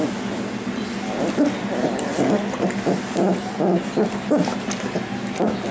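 Three-week-old puppies making a run of short, soft whimpers and grunts, about a dozen of them, starting about one and a half seconds in.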